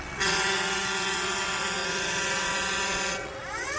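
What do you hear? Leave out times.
Tractor horns sounding in a passing tractor parade: several long, steady horn blasts overlap, with siren-like horn calls rising and falling in pitch a few times, over the low rumble of the tractors' engines.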